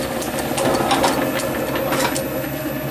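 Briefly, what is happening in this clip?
Abrasive polishing stick rubbed against a brass piston spinning in a lathe, polishing it down to fit its cylinder.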